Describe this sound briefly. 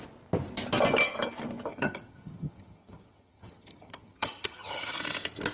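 A few knocks and clinks of bowls and utensils against a stand mixer's steel bowl.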